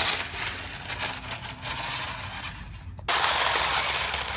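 Hobby-grade RC snowmobile running across crusty snow: its track and skis make a crackling, clattering crunch of rapid clicks. About three seconds in it suddenly becomes a steadier, louder churning noise.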